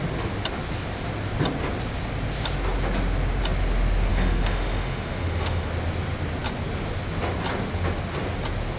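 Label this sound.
alarm clock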